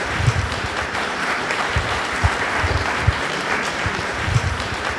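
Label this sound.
applause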